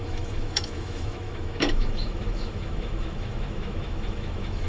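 Steady low rumble of background noise, with two short clicks about one and two seconds in.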